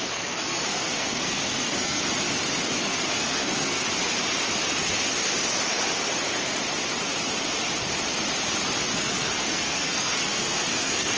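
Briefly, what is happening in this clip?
Ocean surf.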